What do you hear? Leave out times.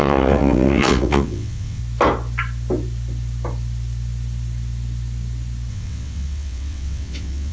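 Pool balls: a sharp cue-tip click on the cue ball.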